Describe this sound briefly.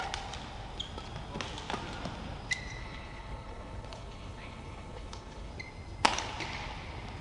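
Badminton rackets striking a shuttlecock during rallies.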